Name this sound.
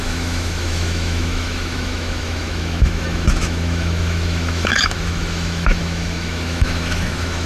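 boat engine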